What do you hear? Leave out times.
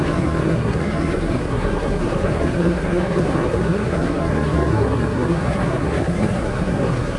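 Vehicle engine running steadily while driving, its pitch drifting up and down with speed.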